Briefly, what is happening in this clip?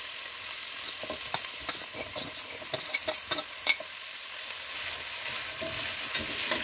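Mixed vegetables sizzling as they fry in oil in a stainless steel pot, with a utensil clicking and scraping against the pot as they are stirred.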